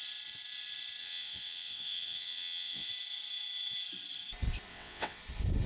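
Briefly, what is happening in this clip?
Bandsaw cutting plywood: a steady high hiss that starts and stops abruptly.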